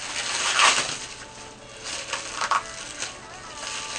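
Black plastic wrapping being crinkled and torn off a package by hand, in several rustling bursts, the loudest about a second in.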